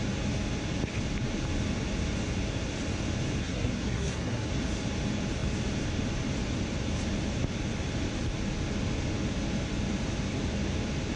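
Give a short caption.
Steady hum and rumble inside a JFK AirTrain car.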